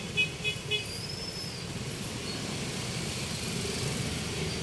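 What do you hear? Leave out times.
Road traffic: vehicle engines running in a steady low rumble.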